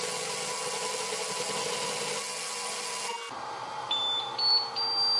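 Flashforge Adventurer 5M Pro 3D printer running with a steady hum while printing, which drops off about three seconds in as the print ends. Then three short rising beeps, the last one longest: the printer's signal that printing is complete.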